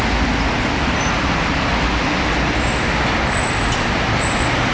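Steady city road-traffic noise: a continuous low rumble of passing cars and buses with an even hiss over it.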